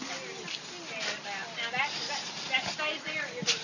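Indistinct talking voices that no one word can be made out of, with a few short sharp knocks in between.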